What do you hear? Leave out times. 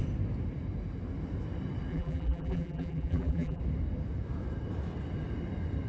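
Freight train of container wagons rolling steadily past at close range: a continuous rumble of wheels on rail, with faint thin high tones above it.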